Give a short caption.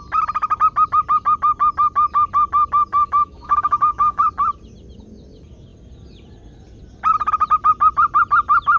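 Female zebra dove (perkutut) calling for a male to mate.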